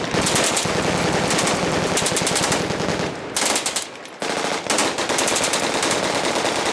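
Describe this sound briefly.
Full-auto machine-gun fire, rapid shots running almost without a break.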